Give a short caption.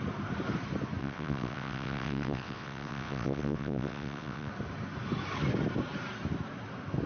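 Wind buffeting the microphone in uneven gusts while riding through town street traffic, with the engines of surrounding motorbikes and cars underneath.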